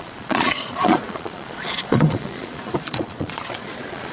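Split firewood being handled at a woodpile: a few irregular knocks and rustles, the loudest about two seconds in.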